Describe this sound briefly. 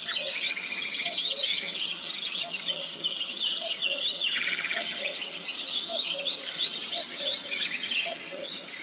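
Nature ambience.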